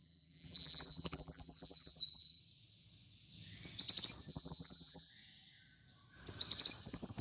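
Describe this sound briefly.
Male sunbird (kolibri muncang) singing persistently.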